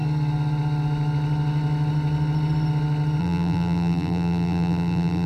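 Electric motors and propellers of a FliteTest ElectroHub multirotor drone running in flight, heard close from the camera on board as a steady drone with a slight pulsing beat.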